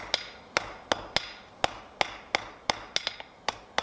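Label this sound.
hammer on anvil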